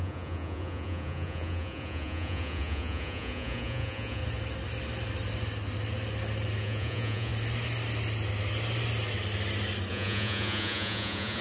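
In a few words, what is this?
dump truck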